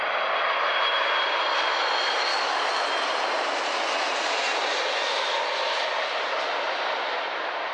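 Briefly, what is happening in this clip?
Twin-engine widebody jet airliner on landing approach passing low overhead.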